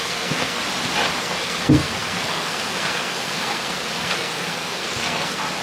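Hands rubbing and tossing egg and flour crumbs in a wooden bowl: soft rustling, with one sharp, deep thump about one and a half seconds in, over a steady outdoor hiss.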